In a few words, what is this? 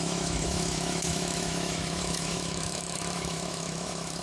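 motorcycle engine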